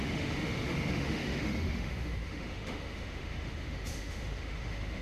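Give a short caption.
Kobelco SK210 hydraulic excavators working: diesel engines running under load and hydraulics driving the booms and buckets as they dig wet soil, the engine note swelling and easing as the load changes, with a couple of sharp knocks.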